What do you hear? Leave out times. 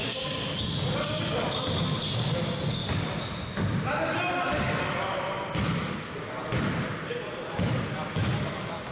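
Basketball game sounds in a large gym: a ball bouncing on a hardwood court with scattered knocks, under a steady clamour of players' voices that echoes in the hall.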